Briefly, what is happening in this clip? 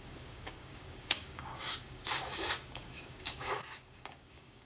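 A man chewing barbecued meat close to the microphone: wet mouth sounds and small clicks and smacks, coming and going.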